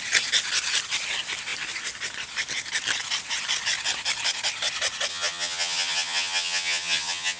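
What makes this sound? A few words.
dog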